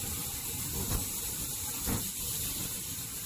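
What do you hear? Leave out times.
Fiber laser cutter cutting sheet metal: a steady high hiss from the assist-gas jet at the cutting head.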